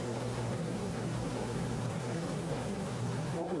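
A loud, steady droning hum with a low rumble underneath, unchanging throughout. A brief voiced sound comes just before the end.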